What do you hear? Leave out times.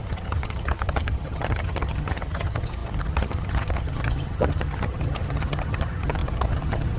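Light rain pattering, with many irregular small ticks of drops.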